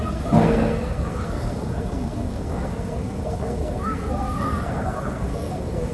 Palace Park, Am Schloßpark, Berlin, Germany - 2 days of Covid-19 lockdown: park in bright sun, biting cold
2 days after the Covid-19 restriction have banned meetings of more than 2 people, except families living together. Gone are the large groups of teenagers and 20 somethings socializing. Now it's single people huddled against the wind or mum/dad kicking a football with a young son (no daughters to be seen). But maybe this is partly because it's so cold. Birds are singing less than a few days ago. And during recording no planes flew overhead (the park is directly below the Tegel flight path and normally one passes every 3 or 4 minutes).